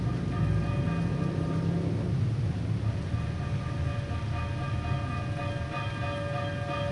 Ascensión de Guarayos, Bolivia - Campanary Church
Sound of the bells of a Church in Guarayos.
30 January 2007